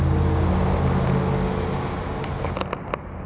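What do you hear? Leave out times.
Car engine and road rumble heard from inside the car.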